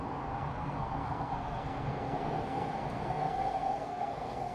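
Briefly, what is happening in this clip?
A Kawasaki–CRRC Qingdao Sifang C151A MRT train running at speed, heard from inside the carriage: a steady rumble of wheels on rail with a constant whine.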